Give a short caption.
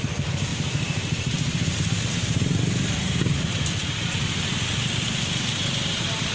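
Motorcycle engine running steadily at low speed, with tyre hiss on a wet road, heard from a motorcycle moving in slow traffic.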